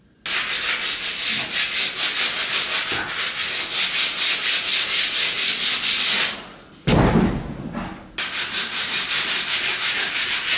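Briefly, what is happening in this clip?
Power sander working on timber posts, its noise swelling and falling in quick pulses.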